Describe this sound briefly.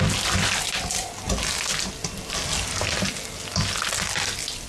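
A hand squeezing and mixing wet onion bhaji batter of sliced onion and gram flour in a stainless steel bowl, making an irregular wet squelching crackle with a few louder thumps.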